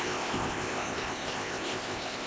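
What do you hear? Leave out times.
Heavy rain and rushing floodwater, a steady noise throughout.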